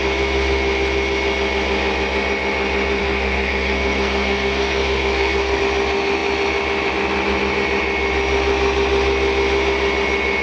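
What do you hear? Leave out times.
Flex 3401 VRG dual-action polisher running steadily, its motor giving a hum with a high whine above it, as a white foam pad works fine machine polish into the clear coat. This is the finishing polish step after scratch removal.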